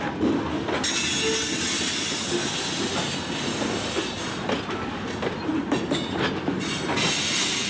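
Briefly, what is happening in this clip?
CN freight train's covered hopper cars rolling slowly past, wheels running over the rails with squealing and screeching that comes and goes in long stretches.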